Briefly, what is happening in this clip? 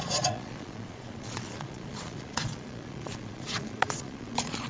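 A plastic spork stirring a soft mix in a metal camp pan, clicking and scraping against the pan many times, over a steady low hum.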